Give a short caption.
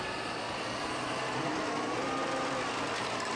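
Fendt 930 Vario tractor running under load while pulling a six-furrow Lemken reversible plough, its engine and drive tones rising and falling in pitch.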